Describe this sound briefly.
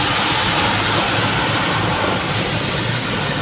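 Metro single-disc rotary floor scrubber running with a soft bristle brush on wet, foamy carpet: a steady motor hum under the hiss of the brush scrubbing the pile.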